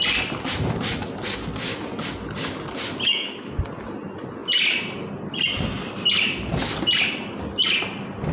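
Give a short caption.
Budgerigars chirping and fluttering in their cage while a trigger spray bottle is squirted at them over and over, each pump a short hiss of mist.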